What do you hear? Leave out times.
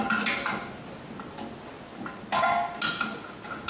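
Metal clinks and taps with short ringing as a large C-clamp is fitted and worked on a disc brake caliper, the step that pushes the caliper piston back in for new pads. The clinks come in separate clusters.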